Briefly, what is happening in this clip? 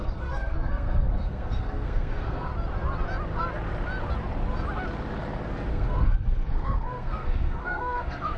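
A flock of birds calling over and over, many short honking calls overlapping, over a steady low rumble.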